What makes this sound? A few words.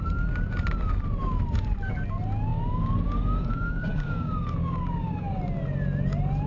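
siren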